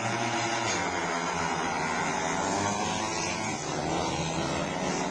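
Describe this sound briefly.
Several junior speedway motorcycles racing, their engines revving hard with pitches rising and falling as the bikes go through the turns.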